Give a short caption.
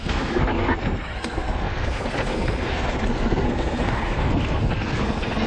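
Wind buffeting the microphone, mixed with the rumble and rattle of a mountain bike rolling over a rough trail.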